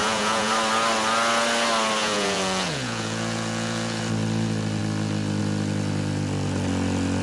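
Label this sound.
model airplane engine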